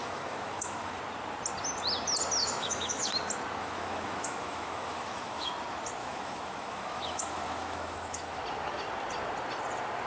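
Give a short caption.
Small songbirds chirping in short high calls.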